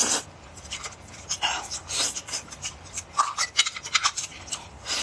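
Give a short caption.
A cooked lobster picked apart by hand and with a fork: irregular crackles and clicks of shell and utensil with bits of scraping, plus eating noises, over a steady low hum.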